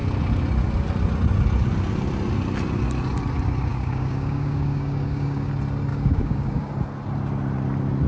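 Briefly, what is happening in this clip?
1995 Subaru Sambar truck's small 660 cc four-cylinder engine idling steadily.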